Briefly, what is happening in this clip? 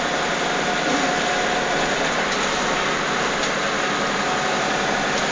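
Inside a moving bus on a wet road: the steady running noise of its engine and tyres.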